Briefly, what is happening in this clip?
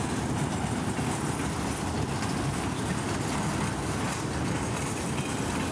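Freight train's boxcars rolling past on steel wheels and rail: a steady, loud rush of rolling noise.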